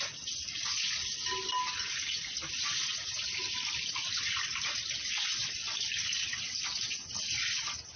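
Boiling water being poured over dry rice sticks (bihon) to soak and soften them: a steady, fairly faint pour that stops near the end.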